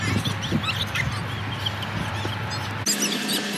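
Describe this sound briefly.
Outdoor ambience of students at a running track: scattered distant voices and shouts. The background noise changes abruptly several times.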